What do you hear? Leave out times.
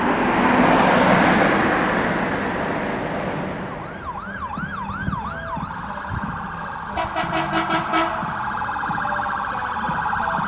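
Road traffic noise rises and falls.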